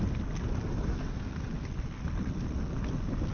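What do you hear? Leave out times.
Wind buffeting the microphone of a mountain biker's on-body camera while riding fast down a dirt singletrack, with the tyres rumbling over the trail and the bike clattering and knocking over bumps.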